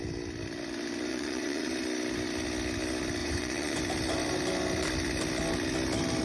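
Gas chainsaw cutting into the dead wood of an ash trunk, the two-stroke engine running steadily under load.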